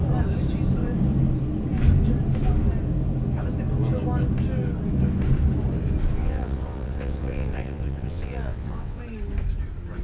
South Devon Railway, Staverton, Totnes, UK - Steam Train Ride on the South Devon Railway.
Steam train journey between Buckfastleigh and Staverton. The sharp snapping sound is the guard clipping tickets. There is also the sound of the creaking carriage and an occasional hoot of the engines whistle. Recorded on a Zoom H5
12 September 2017, 11:10